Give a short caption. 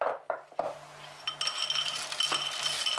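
Small china bowls and a metal spoon clink and knock against a glass mixing bowl as raisins, nuts and cranberries are scraped into batter. The clinks are scattered, and some ring briefly.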